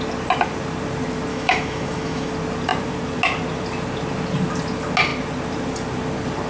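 Steamed milk poured from a stainless steel pitcher into a ceramic cup for latte art, heard as about half a dozen sharp plinks and drips scattered over a steady faint hum.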